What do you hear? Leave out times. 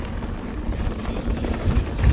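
Mountain bike rolling fast down a dirt trail, with a steady low rumble of wind buffeting the microphone and tyre noise. Scattered clicks and rattles come from the bike over the rough ground.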